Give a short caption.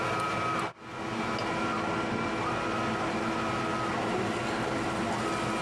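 Steady hum and whine of lab machinery, with held high tones that step slightly in pitch now and then and a few faint clicks.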